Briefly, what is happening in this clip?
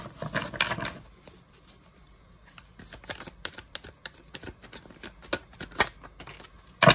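A tarot deck being shuffled by hand.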